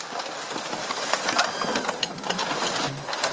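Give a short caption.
MTT-136 robotic tracked vehicle driving over brush and snow: a steady mechanical whir from its drive and tracks, with scattered clicks and crackles of twigs and branches scraping past.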